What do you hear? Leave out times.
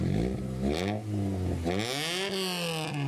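1992 Honda Prelude Si's 2.3-litre four-cylinder engine idling steadily.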